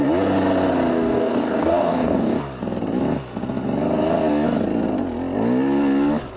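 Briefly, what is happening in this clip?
KTM 300 two-stroke dirt bike engine revving up and down under load as the bike climbs a rutted dirt trail, its pitch rising and falling with the throttle and dropping off briefly several times where the throttle is shut.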